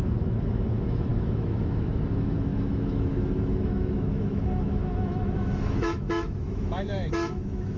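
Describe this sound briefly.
A vehicle engine drones steadily as it drives at speed, with short horn blasts.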